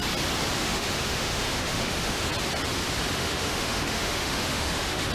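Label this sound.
waterfall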